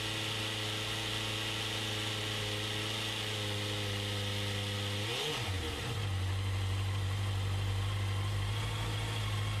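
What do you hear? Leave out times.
2015 Honda CBR650F's inline-four engine through its stock exhaust, idling steadily.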